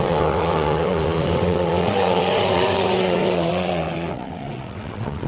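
Off-road race truck's engine revving hard as it charges past on a dirt track. The pitch holds high, then drops and fades away about four seconds in as the truck goes by. A short rushing noise follows near the end.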